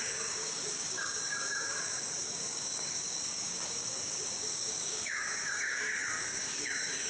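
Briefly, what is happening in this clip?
Rainforest ambience: a steady, high-pitched drone of insects.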